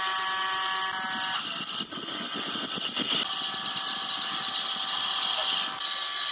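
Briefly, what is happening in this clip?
Band saw running and cutting through a thick pine block along a curved line: a steady high whine with the hiss of the blade in the wood, and a pitched ringing that comes and goes.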